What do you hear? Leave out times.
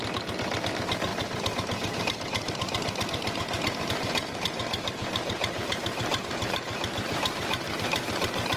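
Motorboat engine running steadily under way, a fast, even chugging knock.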